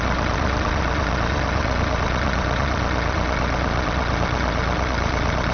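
Ford 4000 tractor engine running steadily at idle.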